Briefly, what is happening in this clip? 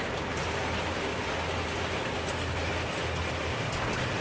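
Water from a lawn sprinkler falling through tree leaves, a steady rain-like hiss.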